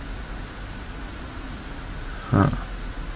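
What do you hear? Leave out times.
A quiet, steady low drone with a faint higher tone over it, the soundtrack of an online news explainer clip playing on a computer.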